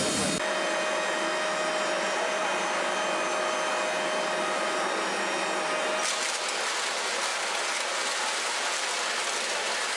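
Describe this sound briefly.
3R 15-320 twin-shaft shredder running, its hooked cutter discs grinding and tearing through scrap in a dense, unbroken crunching clatter.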